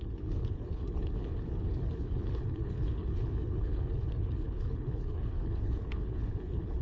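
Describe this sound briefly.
Wind rumbling on the microphone while riding a bicycle, with small scattered clicks and rattles.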